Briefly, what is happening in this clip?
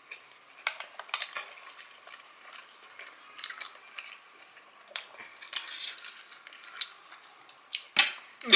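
Metal chopsticks clicking and scraping against plates in scattered, irregular taps as dumplings are picked up and dipped.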